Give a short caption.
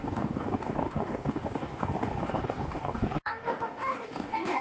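A horse's hooves clip-clopping in rapid strikes as it is ridden at speed.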